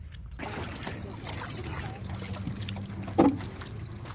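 A Northstar solo canoe being boarded at the water's edge: the hull shifting with light water sounds, and one brief louder bump about three and a half seconds in.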